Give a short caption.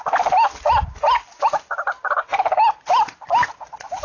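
White-breasted waterhen calling.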